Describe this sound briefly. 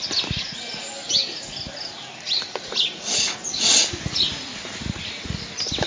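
Small birds chirping repeatedly, short high chirps scattered throughout, over quiet outdoor background with soft scattered knocks.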